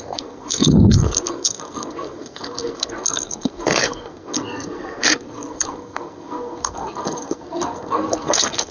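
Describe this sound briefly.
Close-miked chewing of stir-fried chow mein noodles with vegetables, with many short wet clicks and crunches, and a fork working through the noodles on the tray.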